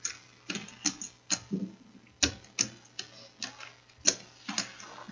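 Computer keyboard keys tapped at an unhurried, irregular pace, about a dozen faint clicks, over a low steady electrical hum.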